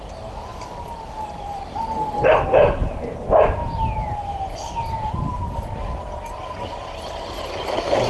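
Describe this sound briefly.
A young blue heeler (Australian cattle dog) barking.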